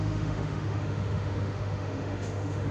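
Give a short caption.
Bell 412 EP helicopter on the ground during engine shutdown: its twin turboshaft engines and main rotor keep running with a steady noise.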